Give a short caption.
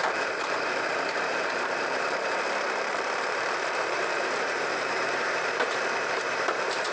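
Homemade sugarcane shredder built from a washing machine, running steadily and shredding cane, a constant mechanical noise with scattered sharp ticks.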